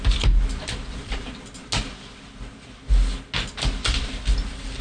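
Irregular light taps, clicks and dull thumps of trading cards being handled and set down on a table.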